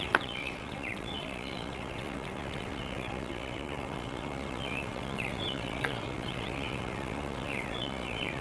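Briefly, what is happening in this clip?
Several birds singing together in a dawn chorus: many short chirps, quick downward-swept notes and rapid trills, over a steady low hum.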